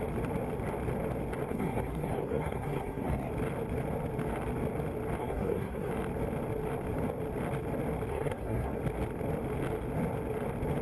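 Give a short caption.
Skateboard's 3DM urethane wheels rolling fast over rough asphalt: a steady, loud rumble with a constant hum. Heard close up from under the board, beside the truck.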